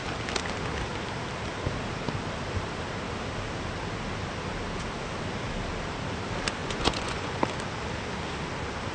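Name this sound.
rain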